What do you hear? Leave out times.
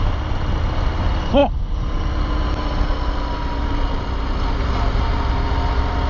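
Harley-Davidson Road Glide ST's V-twin engine running as the bike rides along, a deep low rumble under the rush of wind.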